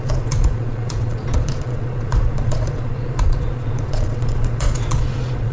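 Typing on a laptop keyboard: irregular key clicks with soft low thuds, starting under half a second in and running for about five seconds, over a steady low hum.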